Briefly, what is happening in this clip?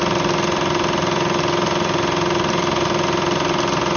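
Steady, unchanging mechanical drone of a film projector's motor running during the transfer of silent 8mm film, with a few constant tones over a noisy whir.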